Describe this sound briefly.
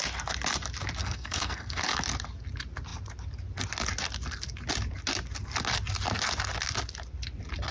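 A cat biting and chewing a crisp sheet of seasoned nori (roasted seaweed) held to its mouth. Irregular crunching and tearing crackles come in bouts with short pauses.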